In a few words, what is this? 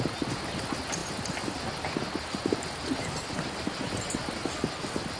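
horse hooves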